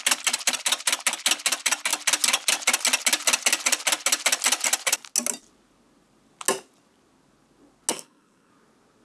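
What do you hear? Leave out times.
Balloon whisk beating cream in a glass bowl.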